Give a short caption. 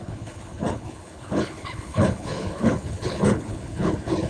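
Gr 880-051 steam tank locomotive pulling away with a passenger train.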